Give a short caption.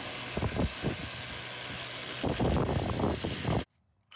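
Power-tool wire wheel scrubbing old finish and grime off metal roof-rack parts, in several bursts.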